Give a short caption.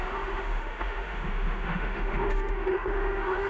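Wind buffeting a camera mounted on the nose of a stand-up paddleboard, mixed with whitewater rushing and splashing around the board as it rides a breaking wave.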